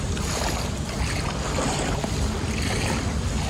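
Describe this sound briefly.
Wind buffeting the microphone as a steady low rumble.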